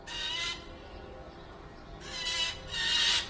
Gießen, Deutschland - Vogel und Glocken
A seemingly angry bird, two men greeting each other, in the background church bells ringing and one of the inevitable garden machines passing by. Recorded with a Zoom H4
Giessen, Germany, 1 June